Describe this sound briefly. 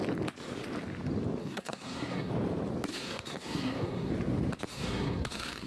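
Fireworks going off: repeated sharp bangs, about ten, over a continuous crackle.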